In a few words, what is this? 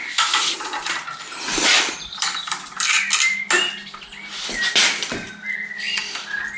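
hand tools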